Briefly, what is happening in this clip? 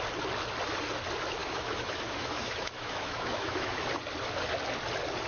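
Steady rush of moving water, trickling and lapping close by.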